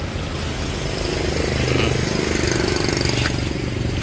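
A motor engine running steadily in the background: an even low hum.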